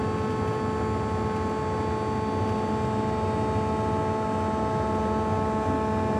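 CNC lathe with its Z-axis drive moving the carriage slowly along the bed: a steady electric hum with several steady whining tones.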